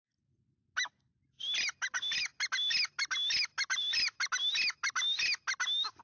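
Grey francolin calling: a single note about a second in, then a loud, fast run of about a dozen harsh, repeated call notes lasting some four and a half seconds.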